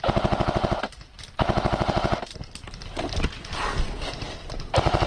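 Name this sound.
airsoft gun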